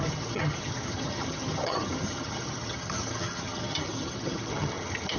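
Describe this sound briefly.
A spoon scraping and knocking against a rice bowl as food is scooped up: a few short clinks and scrapes.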